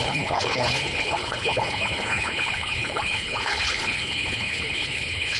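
Shallow water splashing and trickling as a man wades and feels about with his hands in the water at a muddy bank, with many small irregular splashes. A steady high-pitched background drone runs underneath.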